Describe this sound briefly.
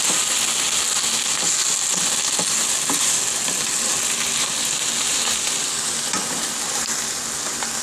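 Morels, onion and egg sizzling steadily in a frying pan while a wooden spatula stirs them, with scattered short knocks and scrapes of the spatula against the pan.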